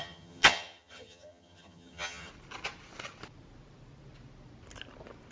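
Takeout food being handled. Two sharp clicks within the first second as a straw is jabbed through a bubble tea cup's sealed plastic lid, then light rustling and small clicks of foam containers and packaging.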